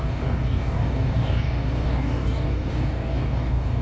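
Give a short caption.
SDLG wheel loader's diesel engine running with a steady low rumble as the loader drives across wet gravel and into a stone pile, a humming tone swelling and fading several times over it.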